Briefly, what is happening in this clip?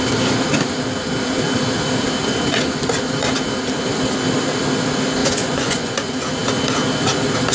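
Metal fork and spoon clinking and scraping against a ceramic dinner plate while eating, a few sharp clicks scattered through, over the steady hum of a wall-mounted split air conditioner.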